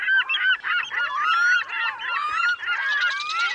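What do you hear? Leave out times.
A flock of gulls calling.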